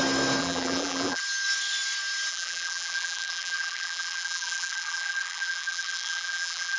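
Monorail train running: a steady whirring hum with a constant whine. It cuts off abruptly about a second in, leaving a faint hiss with a thin steady high tone.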